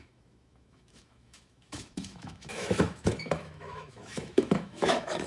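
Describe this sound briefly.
Box cutter blade scraping and slicing at a cardboard shipping box.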